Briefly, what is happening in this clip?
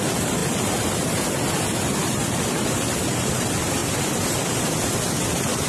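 Aluminium pressure cooker venting steam past its weight valve: a loud, steady hiss, the cooker up to full pressure.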